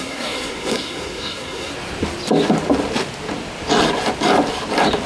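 A fixed-blade Mora No. 2 knife sawing through a rope tail against a pine crate, with about four rasping back-and-forth strokes in the second half. A single sharp knock, the loudest sound, comes about halfway through.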